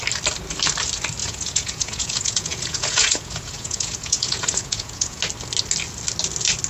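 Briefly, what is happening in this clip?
Hands squeezing and crushing water-soaked soap, giving an irregular run of soft wet crackles and squelches.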